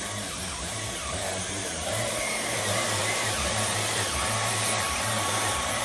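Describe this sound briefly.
Dyson cordless stick vacuum running steadily, a rushing hiss with a thin constant whine, its nozzle held against a husky's fur.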